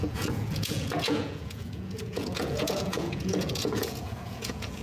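Irregular clicks and taps of a new crankcase breather (anti-chama) part being worked into place by hand on the engine, a dozen or so sharp knocks at uneven intervals over a steady low hum.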